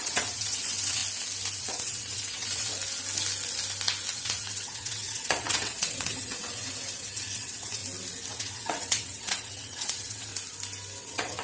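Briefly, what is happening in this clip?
Fried chicken pieces sizzling in hot tempering oil in a metal pan as a wooden spatula stirs and scrapes them. The spatula knocks against the pan now and then.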